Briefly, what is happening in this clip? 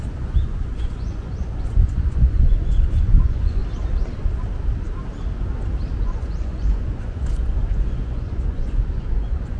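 Wind buffeting the microphone as a steady low rumble that swells now and then, with birds chirping in short, scattered calls.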